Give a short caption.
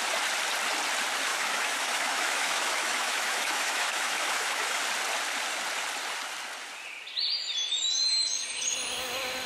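Steady rushing outdoor noise.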